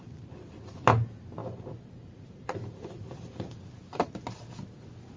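Handling noise from small plastic dolls and a cardboard box: a few scattered light taps and knocks, the sharpest about a second in and a quick cluster around four seconds in.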